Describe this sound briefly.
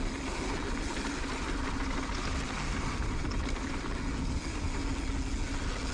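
Mountain bike descending a dirt and gravel trail at speed: tyres rolling over loose dirt with a steady rush, and frequent clicks and rattles from the bike over bumps, with wind buffeting the camera microphone.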